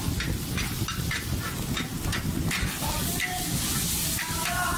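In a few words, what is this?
wok stir-frying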